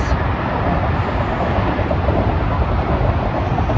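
Traffic on an elevated highway: a steady rush of passing vehicles with a heavy low rumble.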